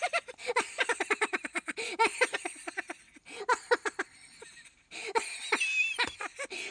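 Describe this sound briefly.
Cunning, high-pitched laughter: rapid runs of 'ha-ha-ha' broken by two short pauses.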